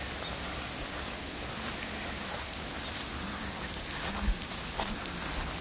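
Steady, high-pitched chorus of insects such as crickets, chirring without a break.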